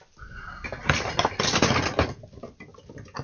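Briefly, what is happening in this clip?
Rummaging through stored parts.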